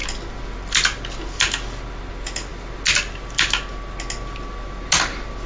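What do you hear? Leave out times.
Computer keyboard keys pressed in short, irregular, faint clicks, as shortcuts are entered while working in 3D software.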